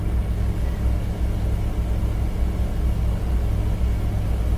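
Steady low hum with no other sound: the background hum of the recording setup.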